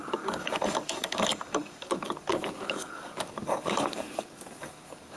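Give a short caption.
Hands fitting an insulated crimp connector on a negative wire lead onto a terminal: an irregular run of small clicks, taps and rattles of plastic connectors and wires being handled.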